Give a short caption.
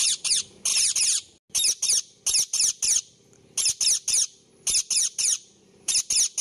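Indian ringneck parakeet giving high-pitched squawking calls in quick runs of a few notes each, over and over.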